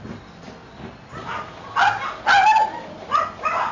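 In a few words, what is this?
dog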